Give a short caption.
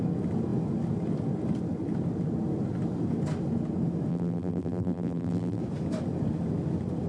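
Airbus A319 cabin noise during the takeoff roll: the engines at takeoff thrust and the undercarriage rumbling along the runway, with a few sharp knocks.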